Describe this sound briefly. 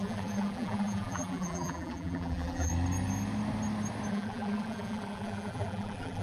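Caterpillar D6R XL bulldozer's diesel engine running under load as it pushes brush and soil, its pitch dropping and recovering several times as the engine lugs down and picks back up.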